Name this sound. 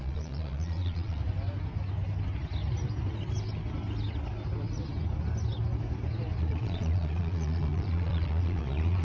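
horse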